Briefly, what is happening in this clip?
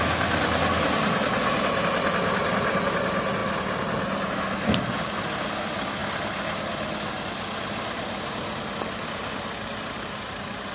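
Mitsubishi dump truck's diesel engine running steadily as the truck drives over a muddy dirt track.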